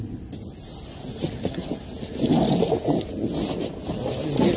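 Footsteps and rustling in dry leaves and brush, growing louder as people close in, with a few sharper clicks and knocks, the loudest near the end.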